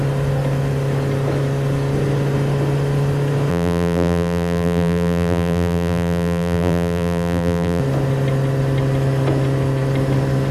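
Scooter engine running steadily, a constant low hum that holds one pitch throughout.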